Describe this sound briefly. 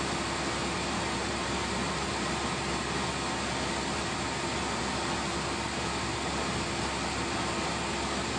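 Cessna light aircraft's piston engine and propeller droning steadily in cruise flight, with one constant hum tone running through it.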